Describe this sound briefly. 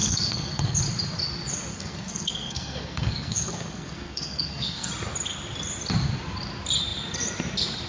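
A basketball being dribbled, thumping repeatedly on a hardwood gym floor, with sneakers squeaking briefly and often as players run the court.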